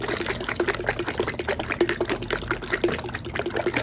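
Oil and water sloshing inside a capped bottle shaken hard and fast by hand, a rapid, continuous run of splashing strokes as the two liquids are churned into a cloudy mix of little bubbles.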